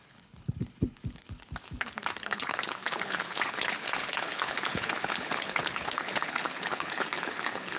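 A large crowd applauding. After a brief hush and a few dull thumps, scattered claps build within a couple of seconds into steady applause.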